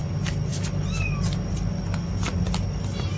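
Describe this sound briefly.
A cat meowing faintly a couple of times, short falling calls, over soft clicks and taps of tarot cards being handled and laid on the table.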